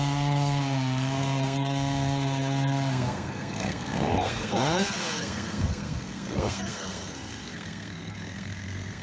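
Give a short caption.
Two-stroke chainsaw cutting through a felled pine trunk at a steady high speed, its pitch dipping briefly as it bites.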